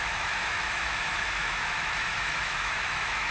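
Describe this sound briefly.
Freefall wind rushing loudly and steadily over a helmet-mounted camera.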